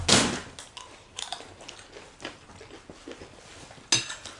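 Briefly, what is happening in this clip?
Close-up crunchy chewing of chatpate, the spicy puffed-rice street snack.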